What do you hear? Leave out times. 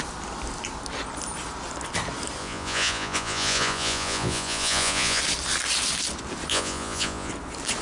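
Close-miked chewing of a mouthful of bread, with wet mouth sounds and small crackles.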